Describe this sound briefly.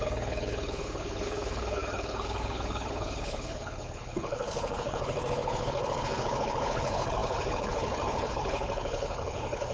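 Elephant calls.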